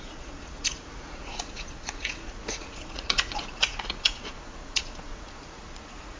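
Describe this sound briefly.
Someone eating hot stew: faint, irregular clicks of a utensil against a bowl, with mouth sounds of chewing.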